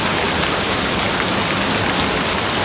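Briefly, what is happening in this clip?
Gentle rain falling steadily: an even hiss flecked with fine drop ticks.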